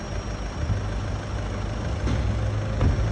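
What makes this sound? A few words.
car engine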